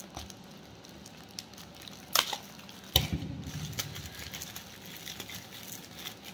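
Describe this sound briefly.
Packaging being opened, with handling rustle throughout and a few sharp snaps.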